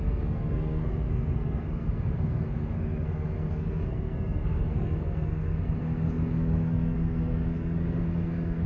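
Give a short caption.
Car driving along a road, heard from inside the cabin: a steady low road and engine rumble.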